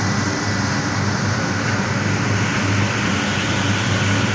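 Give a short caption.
Sewer tanker truck's engine and vacuum pump running steadily: a low drone with a thin high whine held over it.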